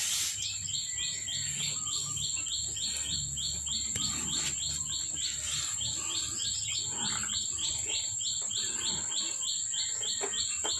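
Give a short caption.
Continuous fast, evenly repeating high chirping, with a steady high-pitched whine above it.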